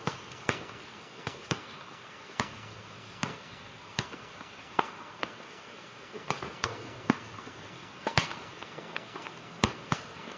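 Basketball bouncing on an outdoor asphalt court: irregular sharp bounces, with a few louder knocks in the second half.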